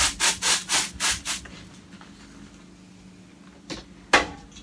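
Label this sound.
stovepipe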